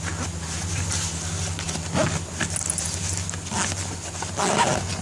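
A bungee cargo net being stuffed into a nylon motorcycle tail-bag pocket: fabric rustling with small clicks and scrapes, with one louder rustle near the end, over a steady low hum.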